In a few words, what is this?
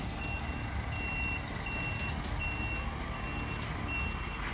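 reversing alarm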